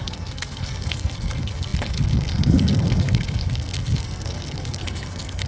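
Whole fish frying in oil in a steel pan over a small wood-burning stove: a steady sizzle with fine irregular crackles, over a continuous low rumble.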